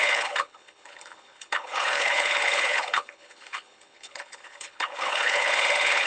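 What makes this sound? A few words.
sewing machine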